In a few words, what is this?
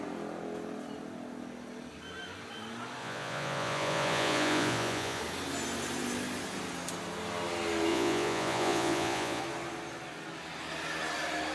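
vehicle engine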